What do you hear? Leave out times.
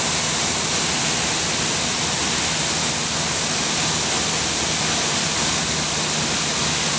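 Steady cabin noise of a high-wing light aircraft in cruise: the engine and propeller drone as a low steady hum under a loud, even rush of air.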